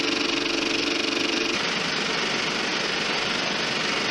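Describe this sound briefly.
A 70mm film projector running: a steady mechanical whir and clatter.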